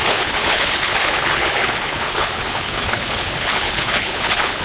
Cascade Cerveyrieu, Rue de la Cascade, Valromey-sur-Séran, France - fracas de l'eau.
Le fracas de l'eau de la cascade de Cerveyrieu sur les rochers en contrebas .
France métropolitaine, France